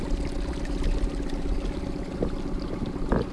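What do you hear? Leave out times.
Small boat motor on an inflatable pontoon running steadily with a constant hum.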